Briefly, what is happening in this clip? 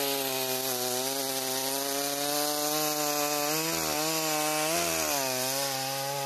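Large gas chainsaw bucking a thick log.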